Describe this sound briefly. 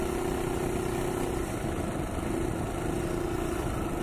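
Minibike's Predator Ghost single-cylinder four-stroke engine running steadily under way at cruising speed, its pitch held nearly constant with a few brief wavers.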